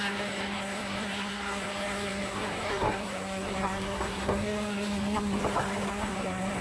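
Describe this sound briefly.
Helicopter engine and rotor heard from inside the cabin as it comes down to land.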